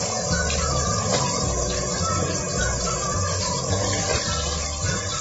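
Chopped radish pods (mongray) and onions frying in oil in a kadhai, a steady sizzle as ginger-garlic paste is stirred in.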